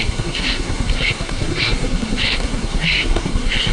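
A bird calling over and over: a short call repeated evenly, roughly one every two-thirds of a second. A low rumble runs underneath.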